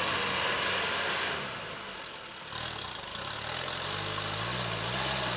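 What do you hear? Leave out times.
UAZ off-roader's engine running hard under load in deep mud, its revs rising and falling as the driver works the throttle.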